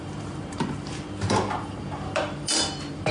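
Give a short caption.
Metal utensil knocking and scraping against a stainless-steel roasting tray in scattered short clinks.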